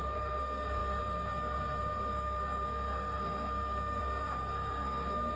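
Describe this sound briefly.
Underwater scooter (diver propulsion vehicle) motor running at a constant speed, heard underwater: a steady whine over a low hum.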